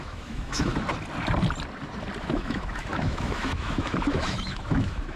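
Sea water slapping and lapping against the hull of a drifting jet ski, with wind on the microphone and a few scattered knocks from gear being handled on board.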